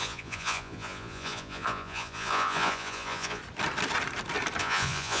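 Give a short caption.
Scissors cutting the thin plastic film over a microwave meal tray: crinkling plastic and sharp clicks of the blades.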